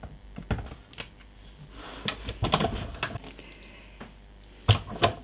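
Light clicks and taps of acrylic cutting plates and cardstock being handled at a hand-cranked Big Shot die-cutting machine, with a denser stretch of clicking and scraping around the middle.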